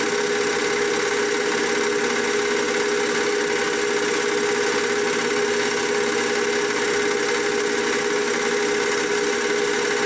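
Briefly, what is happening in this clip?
A film projector running steadily: a constant motor hum with a fixed whine, unchanged through the whole stretch of film.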